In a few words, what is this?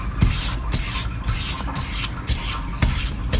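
sandpaper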